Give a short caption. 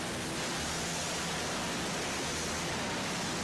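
Several ATV engines racing on an indoor ice track, merging into a loud, steady wash of noise.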